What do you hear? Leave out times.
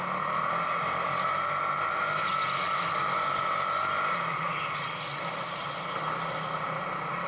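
Sodi RX250 rental go-kart engine at racing revs, heard from the kart itself. The pitch rises and falls as the kart brakes and accelerates through corners.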